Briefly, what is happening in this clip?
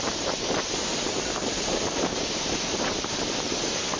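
Loud, steady rush of a big waterfall in heavy flow pounding into its plunge pool, with wind buffeting the microphone.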